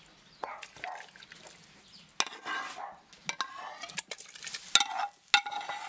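Metal ladle scraping and knocking against a frying pan, scooping fried tomato-and-carrot borscht dressing into an aluminium pot. There are a string of sharp clinks and scrapes, with a thin ringing scrape near the end.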